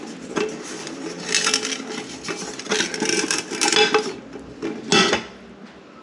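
Metal camping pot and utensils knocking, scraping and clinking as they are handled, with several sharp ringing clinks, the loudest two a second apart near the end.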